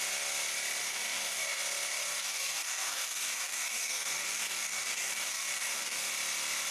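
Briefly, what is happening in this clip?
Electric jigsaw running steadily with a constant motor whine, its blade cutting through a wooden 2x4.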